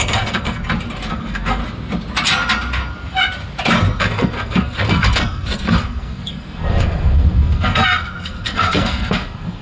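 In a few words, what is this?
cordless drill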